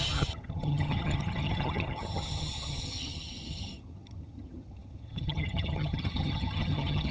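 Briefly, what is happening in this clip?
Scuba diver breathing underwater through a regulator: hissing inhalations alternating with louder bubbling exhalations, several breaths in a row.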